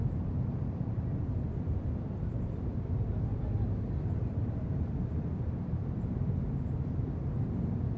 A recording taken from a small wooden platform with a bench that overlooks the Chattahoochee. The water is so still that it's completely inaudible. Traffic from the nearby road is heard, as is the human activity emanating from riverside park. Some wildlife also made it into the recording, including a cardinal that nearly clipped my preamps with its chirp.
[Tascam Dr-100mkiii w/ Primo EM-272 omni mics, 120hz low cut engaged]
28 June, ~16:00